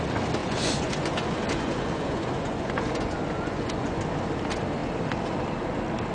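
Steady city traffic noise heard from a moving pedicab: a constant rumble of car engines and road noise, with a few faint clicks.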